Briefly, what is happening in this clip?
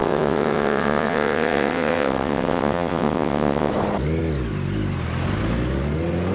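Yamaha FZ8's inline-four engine running on the road, its pitch climbing under throttle and dropping back at each upshift, over steady wind noise.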